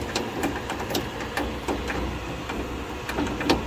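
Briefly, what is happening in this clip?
Irregular metal clicks and taps from a hand tool working on the bolts of a mini truck door's bent window regulator inside the bare steel door panel.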